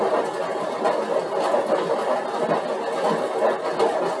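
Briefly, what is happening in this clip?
Upright stationary exercise bike whirring steadily as it is pedalled against a 150-watt load.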